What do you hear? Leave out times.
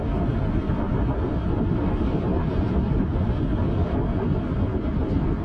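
Steady wind rush and low road rumble on the microphone of a moving bike-mounted camera.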